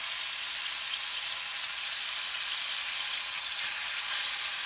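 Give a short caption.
Stuffed chicken breasts sizzling steadily as they fry in a little oil in a metal pan, being turned with tongs.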